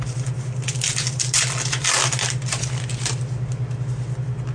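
Foil wrapper of a trading-card pack crinkling and tearing as it is ripped open, in a short cluster of crackles that peaks about two seconds in.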